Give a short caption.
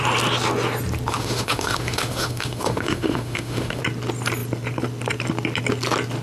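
Close-miked biting and chewing of stacked slices of thin-crust cheese pizza: many small crisp crunches and clicks.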